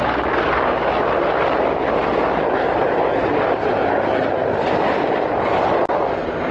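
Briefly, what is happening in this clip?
Military helicopters flying low, a Eurocopter Tiger and a Sikorsky CH-53, rotors and turbines running.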